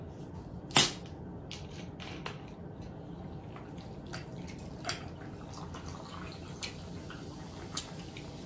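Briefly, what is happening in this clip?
Close-up eating sounds: slurping and chewing spaghetti with a couple of short hums from the eater.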